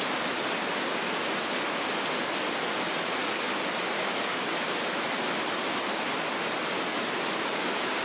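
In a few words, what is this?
waterfall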